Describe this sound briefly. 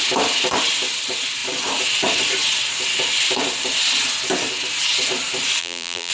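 Drumstick pieces and masala sizzling in a black iron kadai while a metal slotted spatula stirs them, with irregular clinks and scrapes of the spatula against the pan over a steady sizzle.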